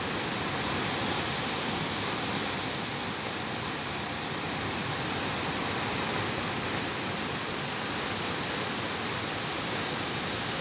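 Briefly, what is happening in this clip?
Muddy river in flood rushing over rocks in white-water rapids: a loud, steady rush of churning water.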